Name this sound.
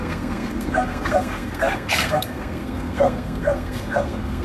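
dog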